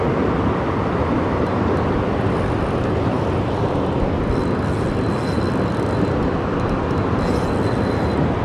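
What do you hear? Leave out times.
Fast river water rushing over rocks close to the microphone: a steady, even roar.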